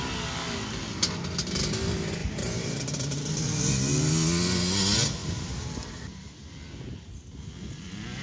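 Enduro motorcycle engine revving and accelerating over a dirt course, its pitch climbing again and again as the rider opens the throttle. The engine sound drops away suddenly about five and a half seconds in, leaving a fainter, more distant engine.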